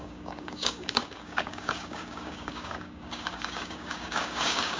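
Cardboard shipping box being pried and torn open with keys, its tape glued on: a few sharp clicks and scrapes, then a longer rustling tear of cardboard and paper from about four seconds in.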